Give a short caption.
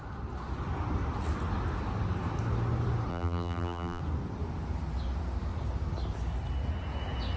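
Steady outdoor background rumble, like distant traffic, with a few faint short high chirps scattered through it.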